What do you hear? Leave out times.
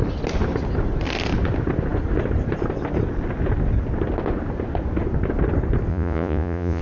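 Dense New Year's Eve fireworks: a continuous barrage of bangs and crackling firecrackers over a low rumble.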